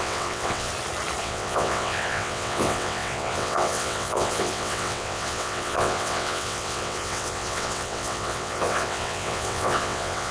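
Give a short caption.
Banana halwa sizzling in ghee in a non-stick kadai while a wooden spatula stirs it, with a few sharp knocks of the spatula against the pan. The halwa has thickened into a mass and the ghee is separating from it, the sign that it is nearly done.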